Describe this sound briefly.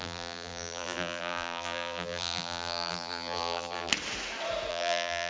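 Basketballs bouncing on a wooden gym floor, many bounces following close on one another.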